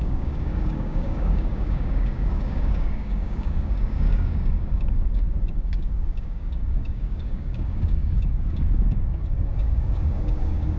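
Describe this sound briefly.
Steady low road and engine rumble inside a moving car.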